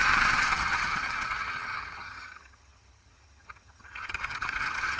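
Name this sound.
toy car gears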